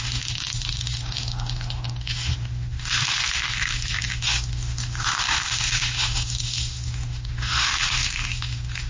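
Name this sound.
slime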